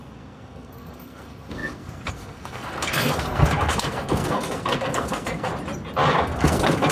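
Semi truck's diesel engine pulling hard on a chain hooked to a trailer's bent DOT rear bumper, with knocks and creaks from the steel as the bumper is dragged back straight. The noise grows much louder about two and a half seconds in and surges again near the end.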